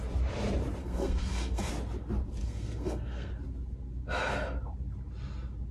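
Soft rustling of clothing and movement on a yoga mat as a person settles into a cross-legged seat, then one loud breath about four and a half seconds in, followed by a few fainter breaths.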